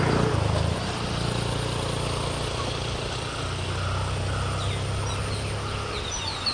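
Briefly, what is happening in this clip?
Pondside ambience: a steady high insect drone.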